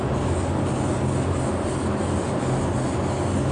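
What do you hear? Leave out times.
Airbrush hissing steadily as it sprays a coat of silver sealer onto the inside of a polycarbonate RC car body, with a few brief breaks in the hiss.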